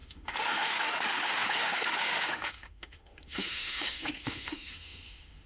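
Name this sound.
plastic toys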